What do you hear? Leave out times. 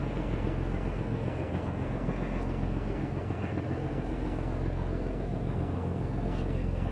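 A passenger boat's engine running steadily under way: a loud, low drone with an even throb, over the rush of the boat's wake along the hull.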